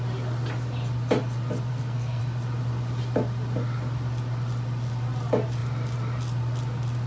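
Vintage Gillette safety razor scraping in short strokes through lather and stubble on the upper lip and chin, over a steady low hum. A short knock sounds about every two seconds.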